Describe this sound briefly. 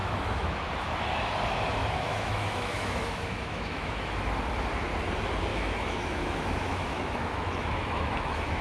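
Steady road traffic noise with a low rumble underneath.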